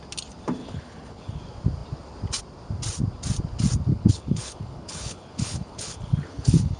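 Aerosol can of Gunk heavy-duty engine degreaser spraying in a rapid series of short hissing spurts, about ten of them starting some two and a half seconds in.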